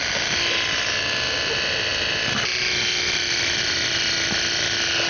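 Electric pet clippers running steadily as they work through a Persian cat's densely matted coat, with a slight change in tone about two and a half seconds in.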